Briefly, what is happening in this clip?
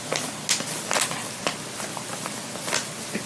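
A few faint, scattered clicks and taps as a plastic squeeze bottle of white glue is handled and its nozzle dabbed onto the corners of a popsicle-stick frame.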